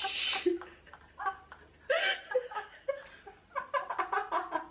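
Young women laughing hard in breathy bursts, ending in a quick run of laugh pulses, about five a second, near the end.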